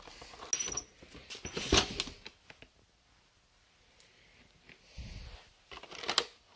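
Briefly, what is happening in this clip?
Plastic storage drawers being pulled open and the packaged toy cars inside handled: irregular plastic clicks, knocks and rustling of blister packs.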